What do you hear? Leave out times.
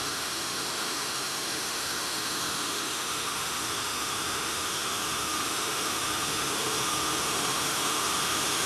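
Large band sawmill running and ripping a log, a steady loud sawing noise of the blade in the wood.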